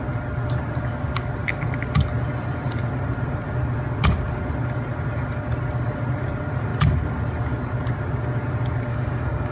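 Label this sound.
utility knife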